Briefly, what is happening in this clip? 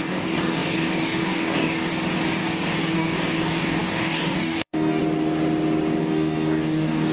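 Light single-engine propeller plane's engine droning steadily, heard from inside the cabin in flight.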